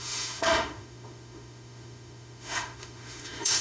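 Hand tools handled on a wooden workbench: a short rustle, then one sharp knock as a tool is set down on the wood about half a second in, and a brief clatter near the end as another tool is picked up.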